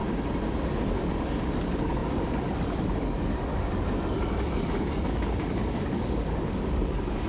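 Freight cars of a manifest train rolling past close by: loud, steady noise of steel wheels on the rails with a running clatter of the cars.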